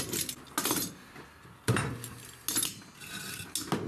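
Sharp metallic clinks and clanks, about six spread over a few seconds, as the locking C-clamps are released and the drilled steel bar is lifted off the drill press table.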